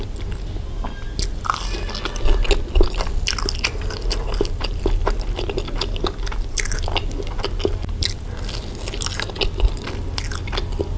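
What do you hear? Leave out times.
Close-miked crunching bites and chewing of a fried, breaded cheese pizza stick, with many crisp crackles.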